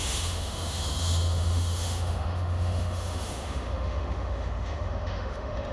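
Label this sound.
fog machine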